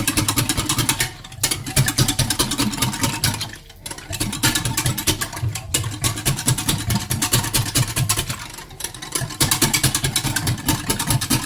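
Rapid, rhythmic clicking of a utensil beating flour, water and tomato concentrate together in a bowl, the thickener for harira. It comes in runs of a few seconds with brief pauses between them.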